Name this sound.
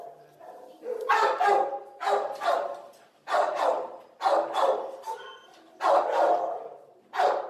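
dog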